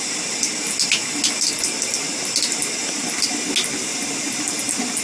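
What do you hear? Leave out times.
Thin stream of water from a bathroom sink faucet trickling faintly into the basin, with scattered small irregular ticks of splashing.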